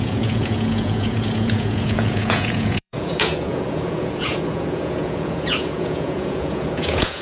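Kitchen room tone with a steady low hum and faint clicks, which cuts off abruptly. Then a few sharp knocks and clicks as a large whole fish and a knife are handled on a cutting counter, the loudest knock near the end.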